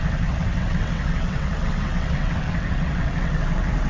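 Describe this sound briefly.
A Hummer H1's engine idling steadily, an even low running sound that holds without revs or changes.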